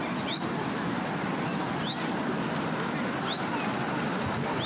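A bird calling a short rising note four times, about every second and a half, over a low steady background murmur.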